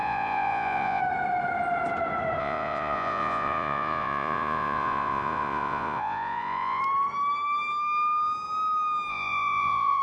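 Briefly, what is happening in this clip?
Fire engine's siren in long wails.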